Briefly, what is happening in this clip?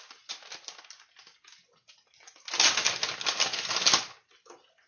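Plastic bag of shredded Italian cheese crinkling as it is handled, in two bursts.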